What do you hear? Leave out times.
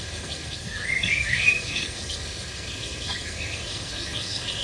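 Young chicks peeping.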